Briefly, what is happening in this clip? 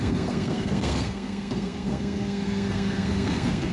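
Mercedes Econic refuse lorry with a Geesink rear-end compactor running, a steady low mechanical hum from the engine and hydraulics.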